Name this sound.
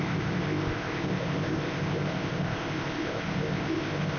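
electric fan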